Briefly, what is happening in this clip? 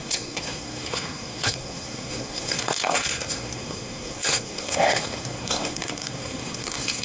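Hand tools cutting and clearing wild rose stems and roots: irregular sharp clicks, snaps and metallic clinks.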